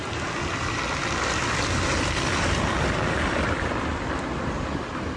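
Wind buffeting the phone's microphone: a steady rushing noise that grows louder about two seconds in and eases off near the end.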